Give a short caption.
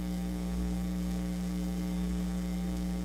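Steady electrical mains hum with a faint buzz and hiss, unchanging throughout, with a few faint clicks.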